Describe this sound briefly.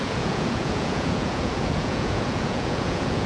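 Ocean surf from a big swell, heard as a steady, even rush with no separate wave crashes standing out.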